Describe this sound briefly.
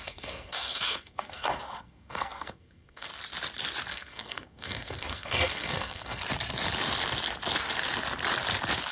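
Cardboard packaging being torn and pulled open by hand, with rustling and crinkling of the box and its inner packing, in irregular bursts for most of the time.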